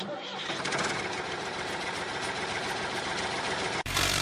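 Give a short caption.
Tractor engine sound idling and running, broken by several abrupt cuts.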